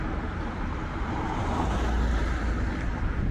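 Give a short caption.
City street traffic.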